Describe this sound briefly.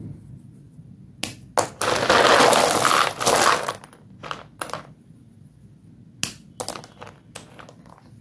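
Hundreds of short white Doms dustless chalk sticks clattering against each other and a plastic tub as a hand rakes through the heap.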